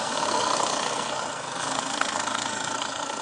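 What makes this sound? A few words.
tractor engine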